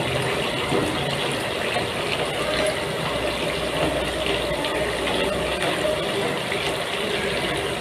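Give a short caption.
Murukku dough coils deep-frying in hot oil in a steel kadai: a steady sizzle with fine crackling as the oil bubbles around the coils.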